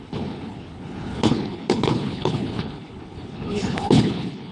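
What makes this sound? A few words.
fireworks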